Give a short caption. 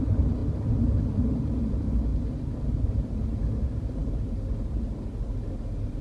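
Car driving, heard from inside the cabin.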